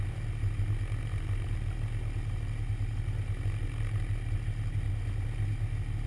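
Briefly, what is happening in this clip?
Light airplane's piston engine and propeller running at low power while taxiing, a low pulsing drone.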